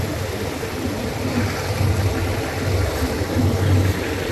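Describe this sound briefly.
Running noise of railway passenger coaches heard from an open coach window.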